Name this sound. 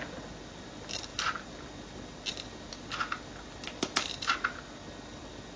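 glue gun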